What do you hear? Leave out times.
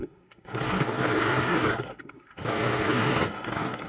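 Electric domestic sewing machine stitching a seam through dress fabric in bursts.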